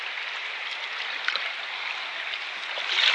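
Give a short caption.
Shallow river rushing over a riffle: a steady hiss of flowing water that swells louder a few times.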